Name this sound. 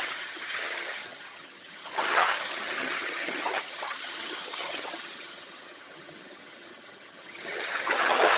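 waves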